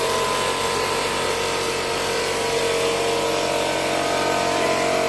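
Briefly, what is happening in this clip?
Ingco 2 HP, 24-litre portable piston air compressor running steadily with a level motor-and-pump hum.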